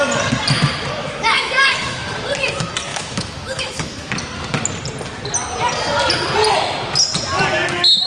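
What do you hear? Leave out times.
Basketballs bouncing on a hardwood gym floor amid many overlapping voices of players and spectators, echoing in a large gymnasium.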